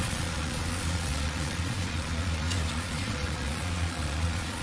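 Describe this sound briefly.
Steady low rumble with a faint hum, and a few light clinks.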